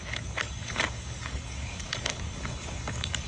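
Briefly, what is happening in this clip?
Scattered sharp clicks and crackles, about nine in all, as granules of pool shock are poured into a plastic Coke bottle, over a faint steady background.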